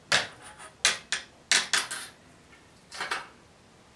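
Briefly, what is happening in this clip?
Rusted steel of a bayonet scabbard cracking and clicking in a few sharp snaps as pliers break away a corroded strip.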